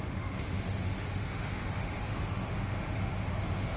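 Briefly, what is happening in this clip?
Engine of a slowly passing Chevrolet Vega, running at a steady low idle with a low exhaust rumble.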